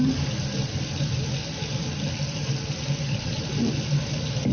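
Bathroom sink tap running steadily, with a brief knock near the end.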